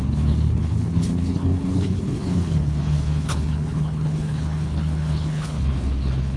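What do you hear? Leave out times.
A vehicle engine running with a low, steady hum.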